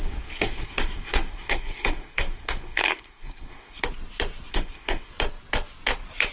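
Hand hammer striking the red-hot end of a flat steel bar on an anvil, about three blows a second with a short pause about halfway, rounding off the corners of the bar's end.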